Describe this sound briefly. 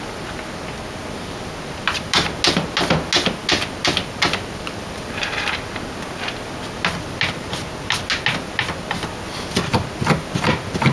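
A ragdoll cat's paws scratching and raking cat litter in a hooded litter box: crisp, quick clicks of litter granules alongside short scraping sweeps. It comes in bouts.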